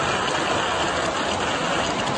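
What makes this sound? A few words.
model train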